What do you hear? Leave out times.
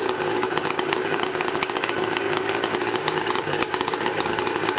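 Kawasaki H2 air-cooled three-cylinder two-stroke engine running steadily through its chrome expansion-chamber exhausts.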